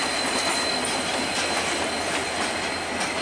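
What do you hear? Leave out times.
Passenger train of LRC cars with an F40PH-2 diesel locomotive trailing, rolling over switches and curves: wheels clattering and flanges squealing in thin, steady high tones.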